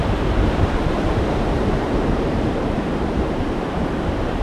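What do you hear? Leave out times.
Gulf of Mexico surf washing steadily up a sand beach, with wind buffeting the microphone.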